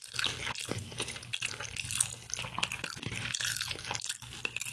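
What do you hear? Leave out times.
Crunching and chewing of honey-glazed fried chicken: a dense, continuous run of crisp crackles as the fried skin is bitten and chewed.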